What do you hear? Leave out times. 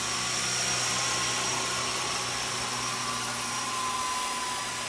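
Walkera Lama 400 electric coaxial RC helicopter in flight, its motors and rotor blades making a steady whine.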